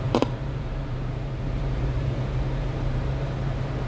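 Steady low hum with an even hiss from background machinery, and one short, sharp click about half a second in.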